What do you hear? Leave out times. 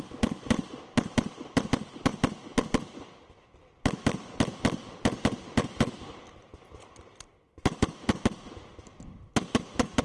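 Rapid pistol fire from a Tanfoglio Stock III competition pistol.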